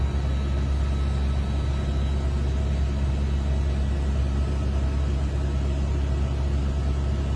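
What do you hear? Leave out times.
Steady low drone of a helicopter's engine and rotor, heard from inside the cabin.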